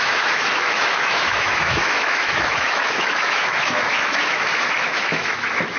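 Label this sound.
audience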